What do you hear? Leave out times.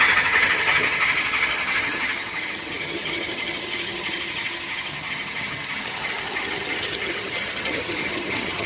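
HO-scale model steam locomotive and freight cars running along the track, a steady rolling and rattling of wheels on rail.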